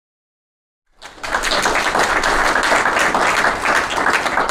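Silence, then about a second in a small audience breaks into applause, many hands clapping steadily.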